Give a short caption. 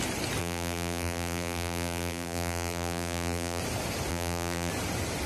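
Steady rush of a fast mountain river tumbling over rocks and stones: a constant, even noise with no breaks.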